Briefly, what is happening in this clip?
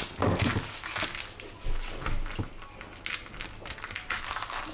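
Clear plastic wrapping on a raw turkey leg crinkling in irregular bursts as a knife slits it open and hands pull it back.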